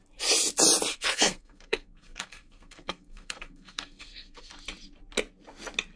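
Close-miked eating of a large mouthful of spicy Korean braised seafood (haemul-jjim) with fish roe: a loud, noisy intake of the bite about half a second in, then rapid wet chewing clicks and smacks.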